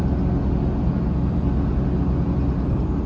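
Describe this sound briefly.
Inside a 2005 Mercedes-Benz OH1728 coach on the move: its diesel engine and ZF automatic transmission drone steadily.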